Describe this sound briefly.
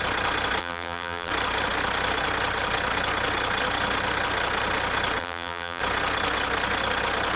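Freshly rebuilt Caterpillar 3406E inline-six diesel idling steadily.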